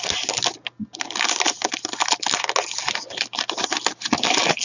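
Foil wrapper of a football trading-card pack crinkling and crackling in the hands as it is opened and the cards are pulled out: a dense, irregular run of small sharp crackles.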